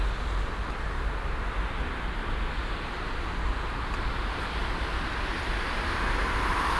cologne, deutz, messekreisel an tankstelle
messekreisel morgens, diverse pkws, türen schlagen an tankstelle, ein fussgängerüberweg
soundmap nrw: social ambiences/ listen to the people - in & outdoor nearfield recordings